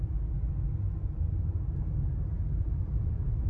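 Steady low rumble of a moving car heard from inside the cabin: engine and tyre noise while driving on a paved road.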